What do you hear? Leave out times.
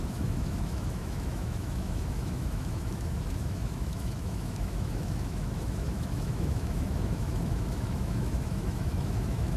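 Steady rain during a thunderstorm, heard from inside a moving car, under a constant deep rumble. The loudness stays nearly even.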